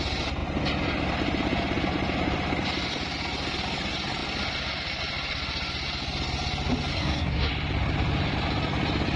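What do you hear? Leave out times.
Homemade table circular saw driven by a stationary engine, running steadily while boards of mahogany are ripped on the blade.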